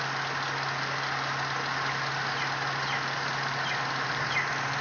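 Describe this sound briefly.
Toyota 4A-F 1.6-litre carbureted 16-valve four-cylinder engine idling steadily.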